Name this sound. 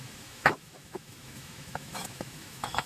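knocks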